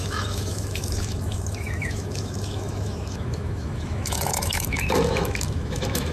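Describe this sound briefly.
Kitchen work sounds: a knife tapping and scraping chopped herbs on a wooden cutting board.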